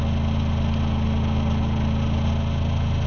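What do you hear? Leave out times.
Bobcat 443 skid-steer loader's diesel engine running hard, heard from inside the cab as the loader drives.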